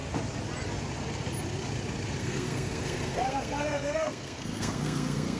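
Motor vehicle engines running amid street noise, with a voice calling out about three and a half seconds in.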